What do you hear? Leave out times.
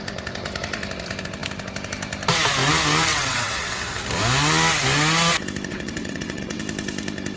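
Corded electric chainsaw cutting a tree limb.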